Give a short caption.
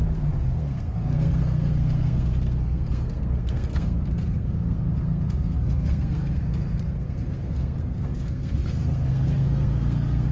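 Engine of a freshly revived barn-find Suzuki Swift running under way, heard from inside the cabin with road noise.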